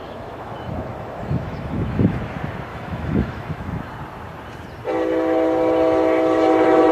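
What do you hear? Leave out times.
Horn of an approaching Amtrak Pacific Surfliner train.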